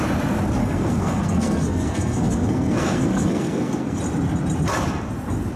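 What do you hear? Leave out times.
A tram running on its rails, heard from inside the car: a steady rumble of wheels and running gear with a motor hum that shifts in pitch.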